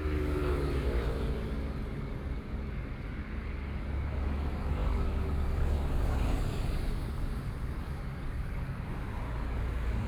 Wende Rd., Taipei City - Traffic Sound
Traffic Sound, Walking into the convenience store, Checkout